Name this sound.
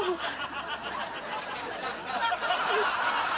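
laughter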